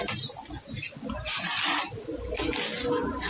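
Sheets of paper rustling and sliding as a graph sheet is handled over a bound record book: soft, scattered rustles, a little louder around the middle and near the end.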